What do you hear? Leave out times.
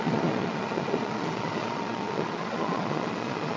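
Inside a Kintetsu 5800 series electric train running steadily: wheel-and-rail running noise with the air conditioning's steady hiss prominent, and faint steady tones above it.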